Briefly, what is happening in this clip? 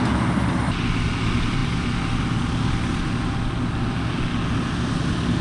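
Massey Ferguson 760 combine's six-cylinder Perkins diesel and threshing machinery running steadily while harvesting wheat.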